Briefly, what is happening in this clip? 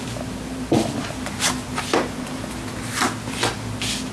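Tarot cards being drawn off a deck and laid down one at a time on a cloth-covered table.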